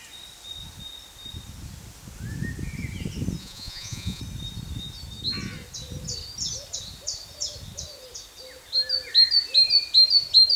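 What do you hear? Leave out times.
Outdoor birdsong.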